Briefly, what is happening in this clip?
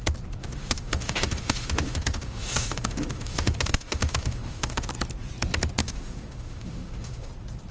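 Typing on a Chromebook laptop keyboard: quick, uneven runs of key clicks with short pauses between words.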